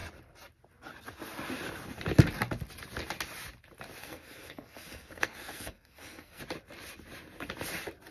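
A large folded paper poster rustling and crinkling as it is handled and folded, with one sharp knock about two and a half seconds in.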